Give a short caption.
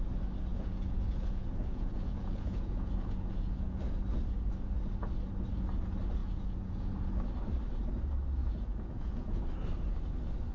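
Car driving, heard from inside the cabin: a loud, steady low rumble of engine and tyres on the road.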